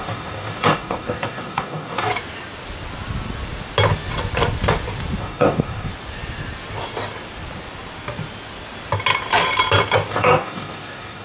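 Irregular metallic clinks and knocks in scattered clusters, some briefly ringing, from a steel bar being worked in the centre post of a manual tire changer over a motorcycle wheel.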